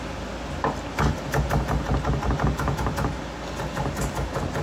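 Chef's knife mincing garlic on a wooden cutting board: a single tap, then from about a second in a steady run of quick blade taps, several a second.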